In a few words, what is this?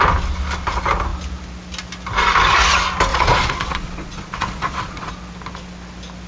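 cordless drill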